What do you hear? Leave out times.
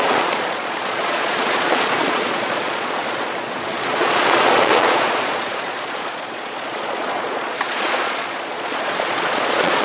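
Gentle sea waves washing in.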